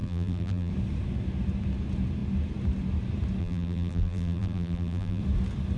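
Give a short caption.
Cabin noise of an Embraer 190 jet taxiing: a steady low rumble and hum from its turbofan engines at taxi power, with a faint high whine over it.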